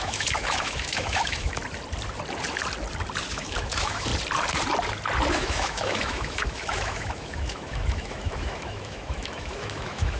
Walking on the shore, splashing
Feet splash in the water as they walk on the shore.